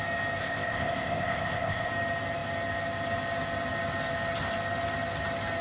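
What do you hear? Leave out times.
Valtra tractor running under load as it drives an FAE PTO-driven stone crusher through stony ground.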